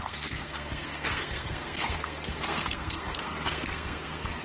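Feet wading through a shallow, rocky creek: irregular splashing steps in the moving water.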